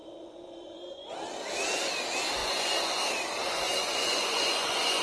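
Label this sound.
leaf blower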